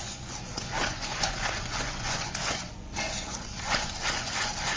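Wire whisk stirring and scraping a stiff flour mixture in a stainless steel bowl, with quick repeated scrapes and light taps against the steel and a short pause about three seconds in.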